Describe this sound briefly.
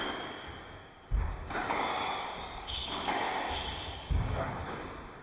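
Squash rally.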